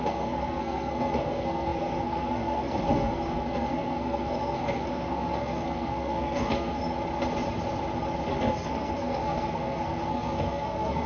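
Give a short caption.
KiHa 120 diesel railcar heard from inside the car: the diesel engine runs hard at a steady note.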